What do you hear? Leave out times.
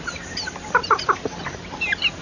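Chickens clucking in short, scattered calls.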